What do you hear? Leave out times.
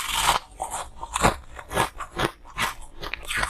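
Hard ice being bitten and chewed, close-miked: a continuous run of sharp cracking crunches, with a few louder bites breaking through now and then.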